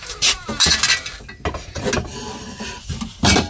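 Hands fitting toilet paper holder parts through holes in a cabinet panel: scattered rubbing and handling noises, with a sharp knock about half a second in and a louder one about three seconds in.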